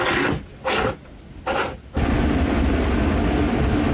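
Three short scrapes as a ceramic beer stein holding pens is handled on a wooden tabletop. About two seconds in they give way to a steady, faint low background hum.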